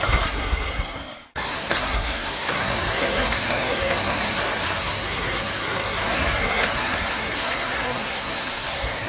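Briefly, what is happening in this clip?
Diesel engine of a Komatsu D51PX bulldozer running under changing load, its pitch rising and falling in slow swells.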